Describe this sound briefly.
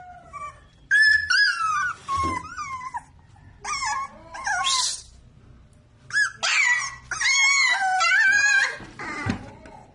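Puppies whining and yipping in a run of short, high calls that slide up and down in pitch.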